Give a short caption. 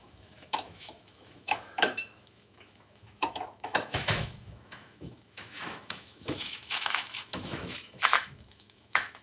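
Wrench clinking and scraping on a hydraulic lock-out valve fitting as it is turned a little at a time into the tractor's rear lift cylinder. The sound is a series of irregular short metal clicks and scrapes.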